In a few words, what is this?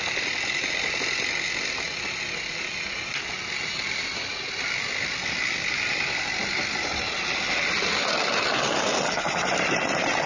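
motor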